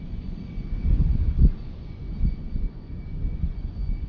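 Wind buffeting the camera microphone: a low, uneven rumble that swells and dips, with a faint steady high whine underneath.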